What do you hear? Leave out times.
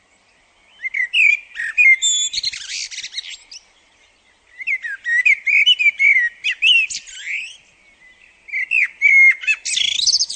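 Small songbirds chirping and twittering in four bursts with short pauses between. The birdsong starts and stops abruptly.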